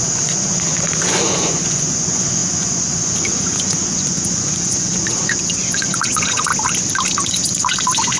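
Filtered water from a Sawyer Mini filter's outlet hose dripping and trickling into water in a collapsible bag, in quick irregular drips that start about halfway through. Crickets chirr steadily throughout.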